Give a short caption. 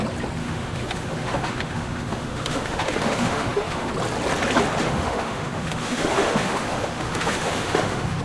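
Harbour tour boat's engine running with a steady low hum under rushing wind and water noise.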